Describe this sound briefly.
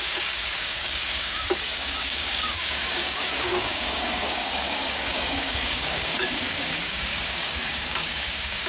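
Bacon and sausage links sizzling steadily on a hot flat-top griddle, with two sharp taps standing out along the way.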